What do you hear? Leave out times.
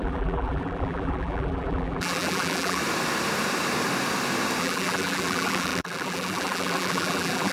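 Steady airliner cabin noise in cruise flight.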